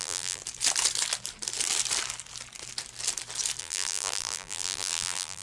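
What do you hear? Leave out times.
Foil trading-card pack wrappers crinkling in the hands in irregular bursts as packs are opened.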